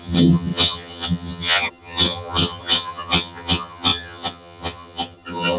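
Sharp, evenly spaced taps or clicks, about two and a half a second.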